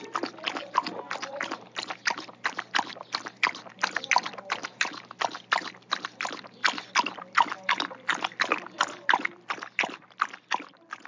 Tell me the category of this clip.
Soundscapes > Indoors